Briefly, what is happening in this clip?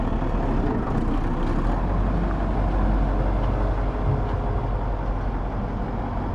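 Niigata NR653 rotary snowplow's diesel engine running as the machine drives off.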